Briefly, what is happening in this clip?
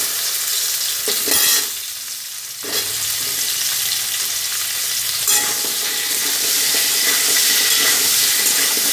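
Taro root and potato pieces frying in hot oil in a metal kadai, sizzling steadily while a metal spatula stirs and scrapes them.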